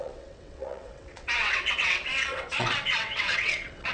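A thin, high-pitched voice coming out of a mobile phone's small speaker, starting about one and a half seconds in and running on in a quick, wavering chatter.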